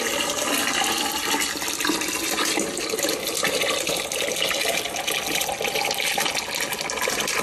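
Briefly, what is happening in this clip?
Thick liquid casting slurry pouring from a plastic bucket into a mould inside a plastic bin.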